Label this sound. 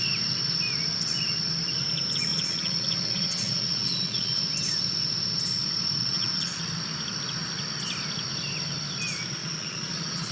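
insect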